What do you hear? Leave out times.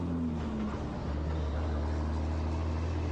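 Diesel semi-truck engine running steadily under load.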